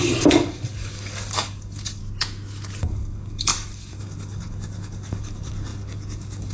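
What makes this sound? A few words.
utensils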